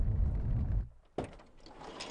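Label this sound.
van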